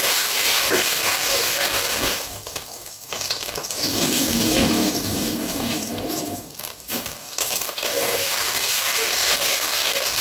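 Kitchen tap water running into a pot of rice as the rice is rinsed and water is added. The flow comes in spells: a strong run that eases off about two seconds in, swishing and filling sounds in the middle, and another run until near the end.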